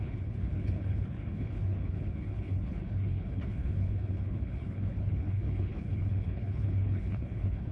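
Boeing 737-800 cabin noise on approach: a steady low rumble of the engines and rushing air heard from inside the cabin.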